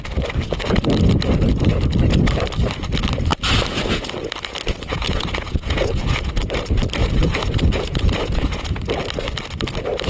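A Labrador retriever running through snow, heard through a camera on its collar: a steady thudding of footfalls and jostling, broken by a few sharp knocks of the camera housing.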